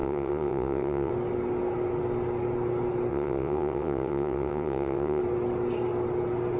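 A steady mechanical hum with one constant mid-pitched tone over a faint even hiss.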